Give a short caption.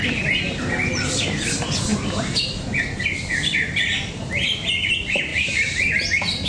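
Several caged green leafbirds (cucak ijo) singing against each other: fast, varied runs of high chirps and whistles overlap almost without a break, over a low background murmur.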